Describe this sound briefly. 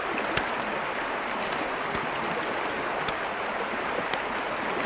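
Steady rush of a shallow stream over stones, with a steady high hiss above it. Scattered sharp clicks and knocks.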